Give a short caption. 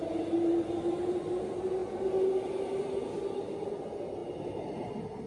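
Transperth electric train pulling out of the station. Its motors whine in a few tones that rise steadily in pitch over a rumble of wheels, and the sound fades as the train draws away.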